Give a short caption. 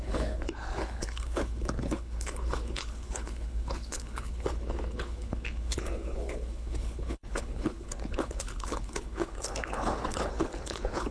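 Close-up chewing of soft, crumbly ice coated in milk powder: rapid, dense crackling crunches as it is bitten and chewed, mouthful after mouthful.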